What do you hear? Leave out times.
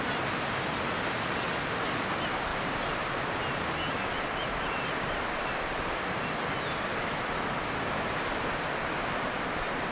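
Baltic Sea surf washing steadily onto a sandy beach, an even rush of breaking waves.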